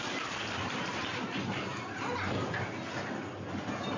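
Bowling alley din: bowling balls rolling down the lanes and the alley's pin machinery, a steady, dense rumble that eases slightly near the end.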